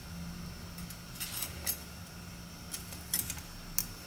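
Light metallic clicks and clinks of Yamaha YXZ1000R clutch plates being handled and stacked onto the clutch hub: a handful of separate faint clicks, a few near the middle and more toward the end.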